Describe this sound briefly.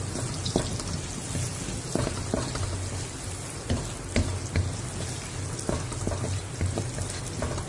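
Chopped shallots and garlic sizzling in hot oil in a wok.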